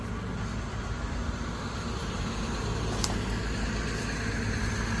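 A vehicle engine running steadily in the background, a low even hum, with two faint clicks about three and five seconds in.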